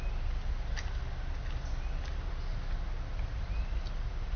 all the mornings of the ... - aug 12 2013 monday 6:48